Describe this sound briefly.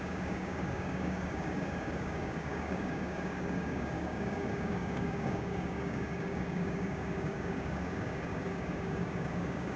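Car cabin noise at highway speed: a steady engine drone under an even rush of tyre and road noise.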